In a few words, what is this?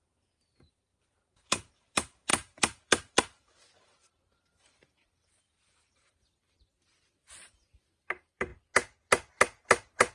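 chopping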